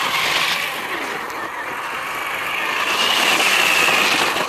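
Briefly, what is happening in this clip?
Traxxas RC monster truck driving on ice and snow, its motor whining up and down in pitch as it speeds up and slows, with the hiss of its tyres on the surface.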